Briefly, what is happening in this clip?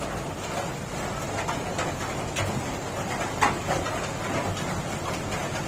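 A person chewing food with wet mouth smacks, with a few sharper clicks.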